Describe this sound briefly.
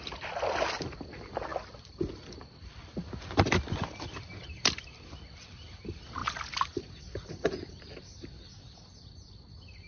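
River water splashing and sloshing at the bank's edge.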